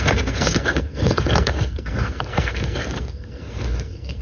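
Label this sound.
foil wrapper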